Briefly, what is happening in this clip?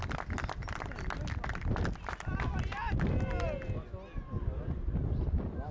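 Rapid hand clapping with shouting voices at an outdoor football match.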